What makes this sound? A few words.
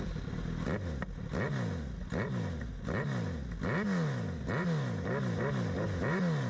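motorcycle engine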